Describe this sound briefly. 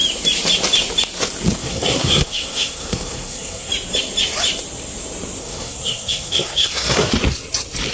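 Leaves and brush rustling and crackling with footsteps as someone pushes through dense undergrowth, in irregular bursts.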